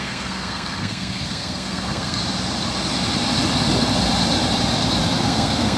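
Diesel engine of a tractor-trailer truck running steadily as it drives up and passes close by, growing louder from about one and a half seconds in.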